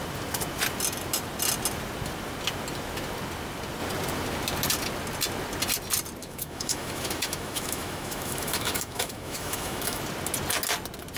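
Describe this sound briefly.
Metal parts of an electric-assist bicycle's rear end (chain, axle hardware, stand fittings) clinking and jangling as the rear wheel is worked free. Scattered sharp metallic clicks.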